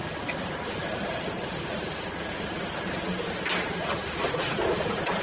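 Sharp clicks and taps from metal pliers and a thin steel control cable being handled while its brass end fitting is fixed on, over a steady background hiss; the loudest click comes about two thirds of the way in, another shortly before the end.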